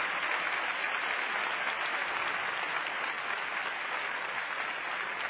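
Large seated audience applauding steadily in an auditorium after a performance.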